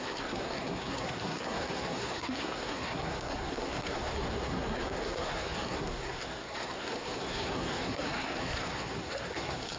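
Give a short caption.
Sea water lapping and sloshing around a sea kayak's hull and a deck-mounted camera, with many small splashes and drips.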